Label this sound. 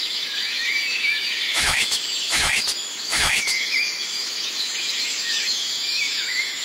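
bird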